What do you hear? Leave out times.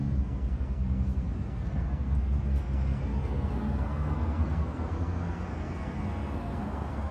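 Street traffic: a low engine rumble.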